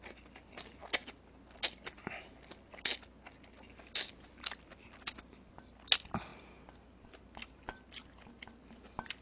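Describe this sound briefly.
Close-miked eating of Jjapaghetti black-bean instant noodles: chewing and slurping.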